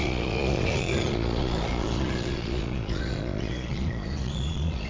Soundscapes > Urban
250729 175806 PH Hundreds of flying foxes
Hundreds of flying foxes (probably ‘acerodon jubatus’) at Puerto Galera. (take 2) I made this recording at dusk, in Puerto Galera (Oriental Mindoro, Philippines) while hundreds (maybe thousands ?) flying foxes were screaming and starting to fly. In the background, one can hear the hum from the town, and some human voices. Recorded in July 2025 with a Zoom H5studio (built-in XY microphones). Fade in/out applied in Audacity.
acerodon-jubatus, ambience, atmosphere, bat, bats, field-recording, flying-fox, flying-foxes, hum, Philippines, Puerto-Galera, scream, screaming, soundscape, suburban, town, voices